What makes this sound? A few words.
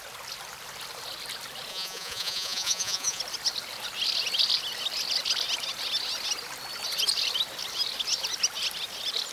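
water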